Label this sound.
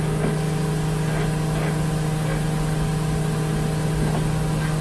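electrical hum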